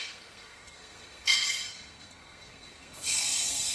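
Bursts of loud hissing: a short one at the start and a longer, steady one from about three seconds in, lasting about a second and a half, with a sharp metallic clink about one and a half seconds in.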